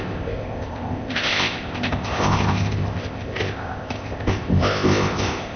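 Irregular thuds and scuffs of someone walking across a hard station floor, over a steady low rumble.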